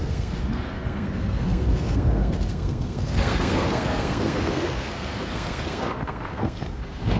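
Wind buffeting the microphone of a moving motorcycle: a loud, rumbling rush of noise.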